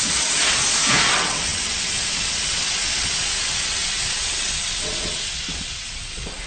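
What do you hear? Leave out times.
Compressed air hissing out of the airbag suspension of a 1949 GMC pickup as the bags are let down and the truck lowers.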